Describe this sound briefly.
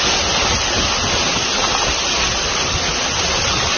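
Storm wind rushing steadily and buffeting the microphone.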